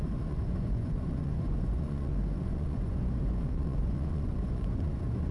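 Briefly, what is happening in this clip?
Steady loud cabin roar of a Boeing 737 on its descent to land, heard from a seat over the wing: engine noise and rushing air with a faint steady whine above it.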